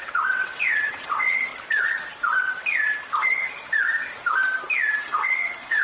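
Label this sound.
bulbul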